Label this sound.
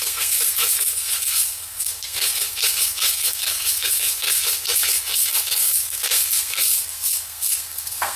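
grinder mill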